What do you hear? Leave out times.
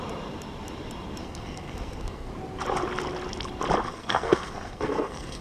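Hooked fish splashing at the water's surface while being reeled in on a spinning rod.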